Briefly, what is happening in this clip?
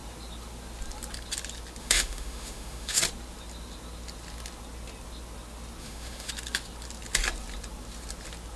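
Trading card packs being torn open and the cards handled: quiet, irregular crinkles of the pack wrappers and light snaps of cards, a few of them sharper than the rest.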